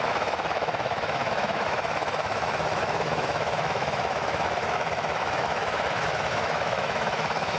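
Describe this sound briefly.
Sikorsky Black Hawk's twin turboshaft engines and rotor running loud and steady, with a fast, continuous rotor beat.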